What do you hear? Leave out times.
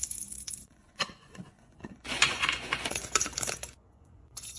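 Food-preparation sounds: a spoon and utensils clinking and scraping against a glass mixing bowl, and liquid being poured and stirred.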